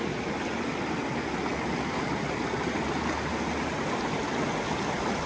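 Barton Creek's shallow water running over rocks and small riffles: a steady rushing babble of flowing water.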